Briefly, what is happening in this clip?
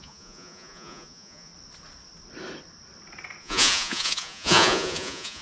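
A steady high drone of night insects, with faint rustling.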